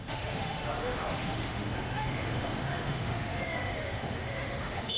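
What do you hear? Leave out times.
Busy city street traffic: motorcycles, cars and motorised tricycles passing.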